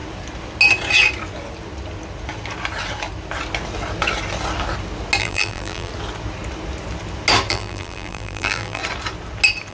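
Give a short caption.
A metal spoon stirring a thick curry in a metal pot.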